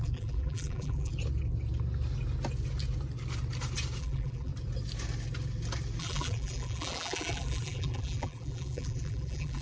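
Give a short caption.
Eating sounds, a person chewing a sandwich with small wet mouth noises and light clicks, over a steady low hum in a car's cabin.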